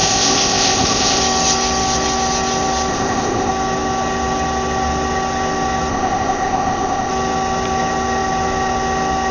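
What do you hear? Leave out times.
Electric pottery wheel's motor running with a steady hum of several fixed tones while the wheel spins.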